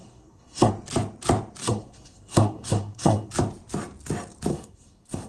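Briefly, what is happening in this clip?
Cleaver-style kitchen knife chopping green onions on a round wooden cutting board.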